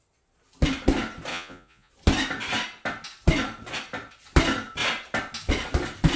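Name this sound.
punching bag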